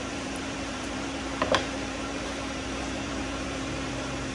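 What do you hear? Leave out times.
Steady hum and whoosh of an ice maker and a ceiling fan running.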